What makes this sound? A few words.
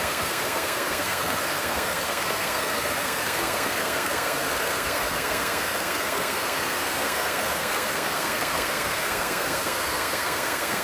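stream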